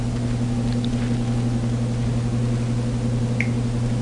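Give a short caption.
A steady low hum over room noise.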